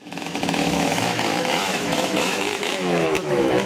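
A loud engine-like revving sound fades in quickly, with its pitch sliding upward several times in the last second and a half.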